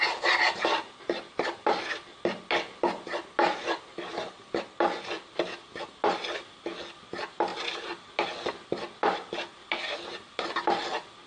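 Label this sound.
spatula stirring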